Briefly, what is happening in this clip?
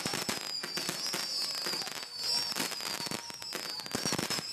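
Ground fountain firework spraying sparks: a dense, steady crackling with repeated short, high, falling squeals.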